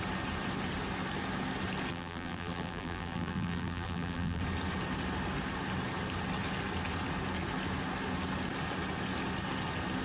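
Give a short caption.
Curry sauce simmering in a frying pan on an induction cooker, over the cooker's steady hum.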